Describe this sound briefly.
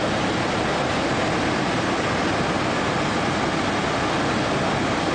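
Loud, steady helicopter cabin noise: engine and rotor running at a constant pace in flight, heard from inside the cabin.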